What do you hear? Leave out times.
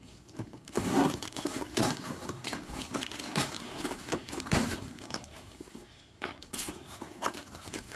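A new furnace blower motor being unpacked from its cardboard box: irregular rustling, scraping and crinkling of cardboard and packing, with scattered knocks from handling.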